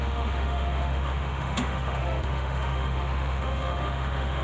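Fishing boat's engine running steadily, an even low hum.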